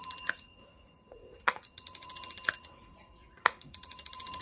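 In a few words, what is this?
alarm bell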